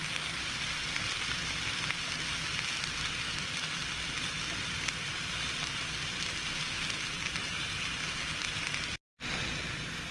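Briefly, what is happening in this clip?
Marinated chicken breasts sizzling on a hot stovetop grill pan, a steady loud hiss.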